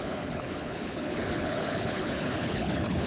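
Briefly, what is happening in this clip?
Small waves washing onto a cobble beach.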